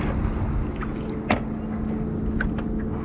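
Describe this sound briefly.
Wind and water noise around a fishing kayak, with a steady low hum under it and several sharp clicks and knocks as a fishing rod, reel and landing net are handled.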